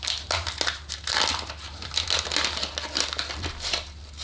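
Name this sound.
card pack wrapper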